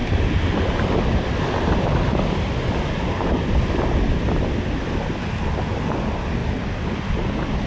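Ocean surf washing over the rocks of a jetty, with wind buffeting the microphone in a steady low rumble.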